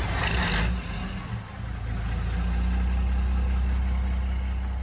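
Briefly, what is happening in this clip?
A few clicks.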